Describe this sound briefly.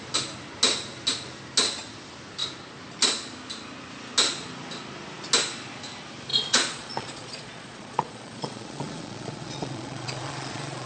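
Cleaver chopping on a wooden chopping board.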